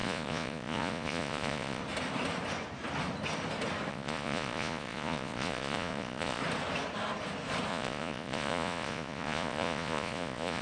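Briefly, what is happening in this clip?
Freight train of flat wagons loaded with steel coils rolling past.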